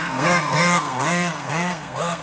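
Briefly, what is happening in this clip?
The 30cc two-stroke engine of a 1/5-scale HPI Baja 5T RC truck revving up and down again and again as it is driven, its pitch rising and falling with each burst of throttle.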